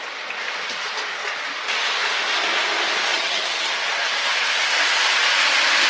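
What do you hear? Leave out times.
OO gauge model train running on the layout's track: a steady rattling hiss of metal wheels on rail, flecked with fine clicks.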